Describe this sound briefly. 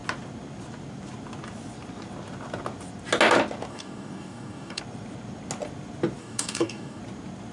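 Vintage HP-55 calculator's plastic case being handled and pried at by hand.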